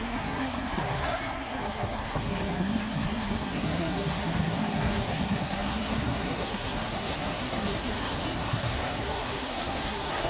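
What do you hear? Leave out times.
Loud, steady running noise of an old passenger coach at speed, its worn Görlitz V bogies rumbling and rattling over uneven jointed track, with wind rushing in at the window. The uploader puts the heavy rattle down to the brake gear bouncing on bogies long overdue for overhaul.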